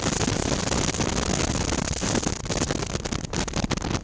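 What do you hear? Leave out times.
Motorcycle riding steadily at road speed: wind noise on a helmet-side microphone over the drone of a Suzuki V-Strom 650's 645 cc V-twin engine, the level holding even throughout.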